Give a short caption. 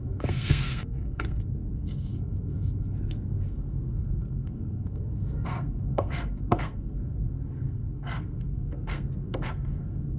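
Metal tool scratching the silver coating off a paper scratch card in quick, repeated short strokes.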